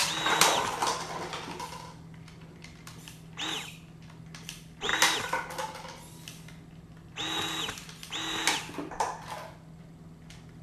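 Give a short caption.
Small electric motors of a homemade RC robot car with a rotary toy machine gun whirring in about nine short bursts as it turns and fires, the loudest bursts with a clatter of plastic cups being knocked down.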